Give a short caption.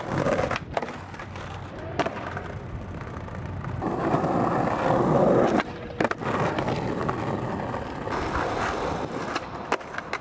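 Skateboard wheels rolling over concrete, broken by sharp board pops, clacks and landing impacts, in a run of short clips that cut suddenly from one to the next.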